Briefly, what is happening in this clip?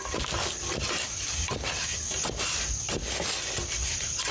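Spade digging into forest soil.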